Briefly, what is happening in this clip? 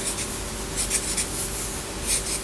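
Thick black felt-tip marker drawing many short, quick strokes on sketchbook paper, faint, over a steady low hum.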